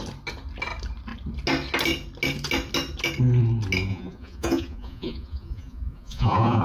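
Close-up eating sounds of creamy spaghetti being slurped and chewed: a quick run of wet mouth clicks and smacks mixed with the fork clinking against the plate, and a hummed "mmm" of enjoyment near the end.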